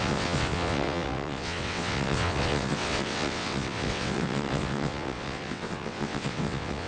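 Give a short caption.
Aerial firework shells bursting in a dense, continuous barrage: repeated booms over rapid, unbroken crackling.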